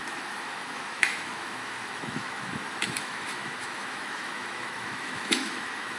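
A few sharp, short taps on a hollow plastic step stool: a loud one about a second in, a quick pair near the middle and another loud one near the end. Under them run a steady background hiss and a few soft low thuds.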